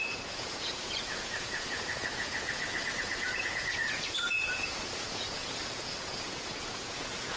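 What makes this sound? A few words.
waterfall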